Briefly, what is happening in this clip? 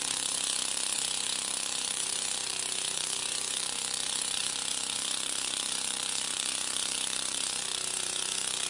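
Miniature two-stroke piston engine running on gas from subliming dry ice.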